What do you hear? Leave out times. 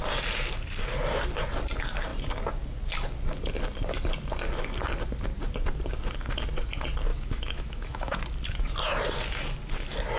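Close-miked biting and chewing of egg tarts topped with blueberry jam, with dense crisp crackling from the flaky pastry crust.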